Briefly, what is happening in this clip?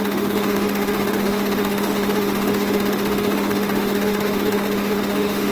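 Film projector running: a steady motor hum and whir that does not change.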